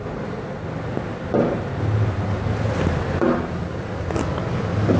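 A few short, sharp taps on an interactive touch-screen board, over a steady low room hum.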